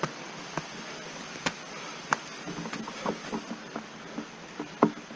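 Footsteps climbing a dirt forest trail: irregular short crunches and knocks, roughly one or two a second, over a steady faint high insect drone.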